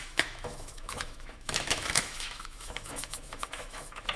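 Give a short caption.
A deck of tarot cards being shuffled by hand: a long, irregular run of quick card flicks and slaps as cards drop from one hand onto the pack in the other.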